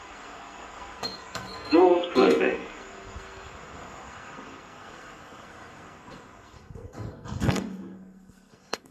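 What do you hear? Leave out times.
Stannah passenger lift in service.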